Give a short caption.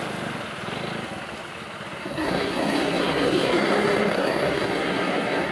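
Road noise of a ride along a wet concrete road: steady engine and tyre noise.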